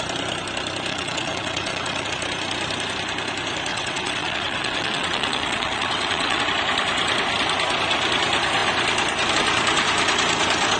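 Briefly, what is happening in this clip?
Tractor diesel engine running steadily.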